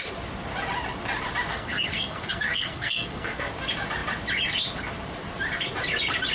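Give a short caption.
Budgerigars chattering: a steady stream of short chirps and warbles.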